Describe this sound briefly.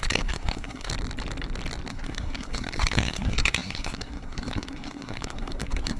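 Road and wind noise picked up by a loosely mounted 808 #3 keychain camera on a moving vehicle, with a steady low hum under it. Frequent crackles and knocks come from the camera shifting on its loose mount.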